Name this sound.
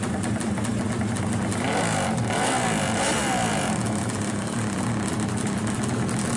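motorcycle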